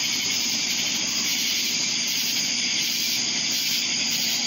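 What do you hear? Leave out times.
Night insects chirping: a steady, high-pitched chorus with a regular pulse.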